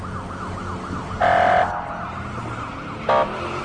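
Police car siren wailing in a fast up-and-down yelp, about four sweeps a second. Two loud horn blasts cut in: a longer one about one and a half seconds in and a short one near the end.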